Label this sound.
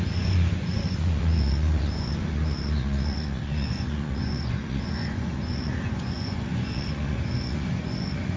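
insect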